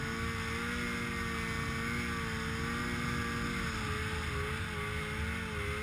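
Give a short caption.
Snowmobile engine running steadily at high revs under load up a snow slope, its pitch wavering slightly, heard from on board the sled.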